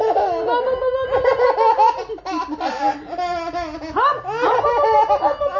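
Baby laughing hard: a long run of quick, high-pitched laughs, opening with the tail of a rising squeal.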